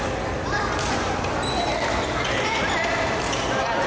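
Sports hall ambience: indistinct voices in a large hall, with rubber-soled shoes squeaking on the wooden court floor and a few sharp taps.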